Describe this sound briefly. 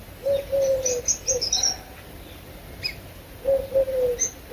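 Small birds chirping and twittering in short bursts.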